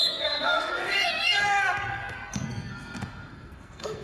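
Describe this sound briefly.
Spectators calling out and shouting in an echoing gymnasium during a youth basketball game, with a basketball bouncing on the hardwood court.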